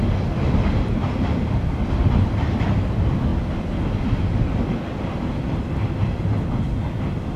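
JR 381 series limited-express electric train pulling away over station pointwork: steady rumble with irregular wheel knocks over the switches and rail joints, fading slowly as it recedes.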